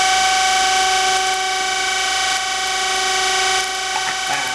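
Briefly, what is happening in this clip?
Surface grinder's spinning wheel whining steadily with a high grinding hiss, while a Makita cordless drill turns the part in a Harig Grind-all fixture for cylindrical grinding of the edge-finder diameter.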